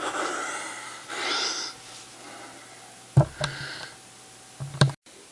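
Breathing and handling noise close to the microphone, with a sharp knock about three seconds in and another about four and a half seconds in. The vacuum cleaner is not running.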